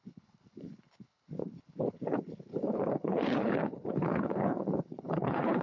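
Wind gusting across the microphone in uneven buffets, building to its strongest about halfway through and again near the end.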